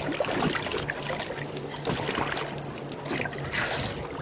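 Water splashing and lapping as a swimmer paddles in the water, with one louder splash about four seconds in.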